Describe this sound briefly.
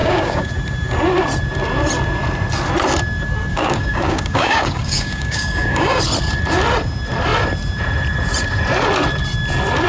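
Traxxas TRX-4 Sport RC rock crawler's brushed electric motor and geared drivetrain whining in repeated short bursts of throttle as the truck crawls over rocks.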